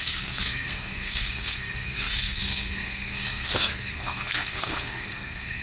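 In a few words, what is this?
cast net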